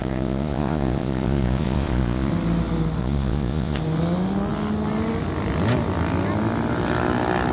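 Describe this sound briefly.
Sport motorcycle engines revving, their pitch rising and falling over and over.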